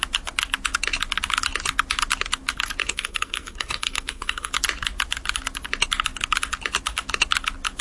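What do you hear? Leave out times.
Continuous fast typing on a Rexus Daxa M61 mechanical keyboard in an aluminium case, a dense run of key clacks. It is fitted first with lubed KTT Rose linear switches.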